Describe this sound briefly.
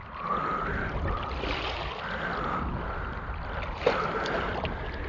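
Shallow river current running and gurgling steadily.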